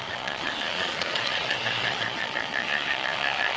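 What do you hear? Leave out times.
Garden-railway model train running along its track, heard from on board.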